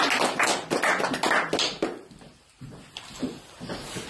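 A few people clapping by hand for about two seconds.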